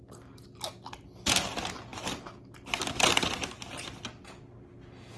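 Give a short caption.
A person chewing and crunching tortilla chips close to the microphone, in irregular crunchy bites with quieter wet chewing between them.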